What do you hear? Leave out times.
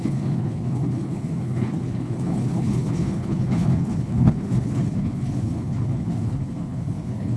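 Hino Poncho small bus's diesel engine and drivetrain running at road speed, heard from inside the passenger cabin.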